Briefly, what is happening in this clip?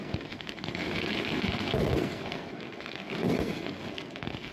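Aerial fireworks display.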